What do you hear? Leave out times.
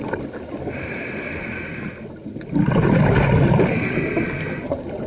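Scuba diver breathing through a regulator underwater.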